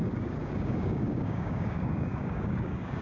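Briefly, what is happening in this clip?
Surf washing onto a sandy beach, with wind rumbling on the microphone.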